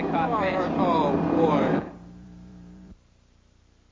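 A voice for about the first two seconds, with no words made out, then a steady low hum that cuts off suddenly a little after three seconds in.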